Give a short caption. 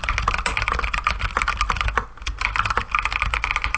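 Typing on a Royal Kludge RK100 mechanical keyboard with brown tactile switches and PBT keycaps: a fast, continuous clatter of keystrokes with short pauses between bursts.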